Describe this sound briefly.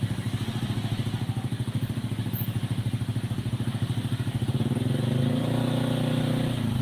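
A small engine runs steadily nearby with an even low drone.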